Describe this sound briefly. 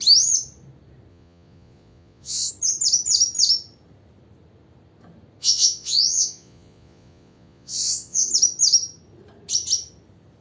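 Female kolibri wulung sunbird singing.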